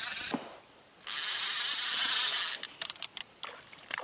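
Fishing reel working against a hooked trout: a steady high whirring, clicking sound that cuts out abruptly about half a second in and resumes, then breaks into short choppy bursts in the second half.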